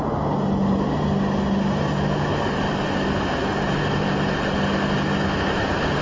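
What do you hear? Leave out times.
Whitewater river rapids rushing.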